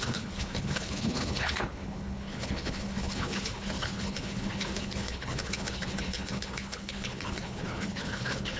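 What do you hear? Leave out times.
Bristle brush scrubbing the oily gears, shafts and drum of an old Hasler Bern railway speedometer mechanism: a faint, irregular run of scratches and small clicks as the bristles rake over metal teeth and edges, over a steady low hum.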